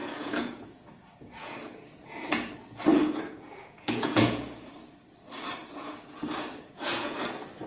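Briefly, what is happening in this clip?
A baby's hands knocking and scraping a plastic step stool and potty on a tiled floor.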